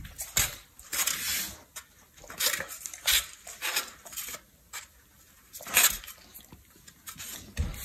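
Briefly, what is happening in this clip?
A husky licking at a small foam bowl: irregular wet licks and scrapes of the tongue against the bowl, a few of them louder than the rest.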